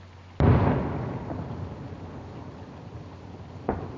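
Aerial firework shells bursting: one loud boom about half a second in that echoes and dies away over a second or so, then a second, smaller bang near the end.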